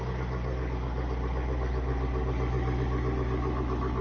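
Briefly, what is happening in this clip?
Dodge Charger Scat Pack's 392 Hemi V8, muffler-deleted with Dynomax Mini Race Bullet resonators, cold-starting.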